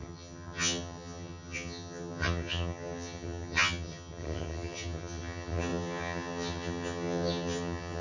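Eating by hand from a steel plate: irregular wet mouth smacks and clicks while chewing, with fingers working rice on the plate, the sharpest click about three and a half seconds in.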